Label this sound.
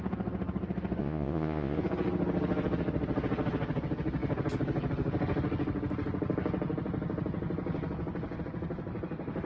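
aircraft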